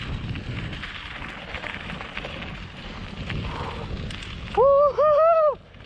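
Wind rushing over the microphone and tyres rumbling on a dirt trail as a mountain bike rolls along. About four and a half seconds in, the rider lets out a loud three-note whoop, "woehoehoe".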